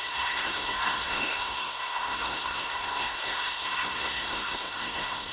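Makita circular saw with a cutting disc running steadily as it cuts through the cast aluminium blade of a 2.5 m fishing-boat propeller, trimming the blade tip. It gives a steady high whine over a loud hiss.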